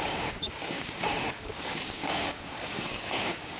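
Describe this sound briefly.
Paper cup forming machine running at production speed, a steady mechanical din with an even, repeating beat from its cycling turret and forming stations.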